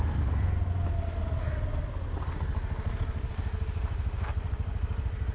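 Motor scooter engine running at low speed. Its note falls in pitch over the first couple of seconds as the throttle eases, then settles to a steady low hum.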